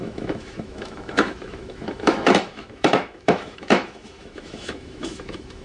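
Cardboard door of an advent calendar being pushed in and torn open along its perforations, with the small jar inside handled: a few sharp rips and knocks, the loudest a little over halfway through.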